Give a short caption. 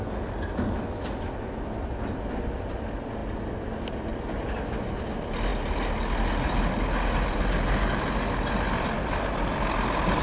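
Boeing 737's CFM56 turbofan engines at takeoff thrust during the takeoff roll.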